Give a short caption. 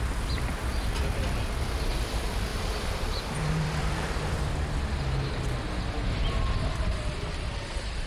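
Road traffic noise.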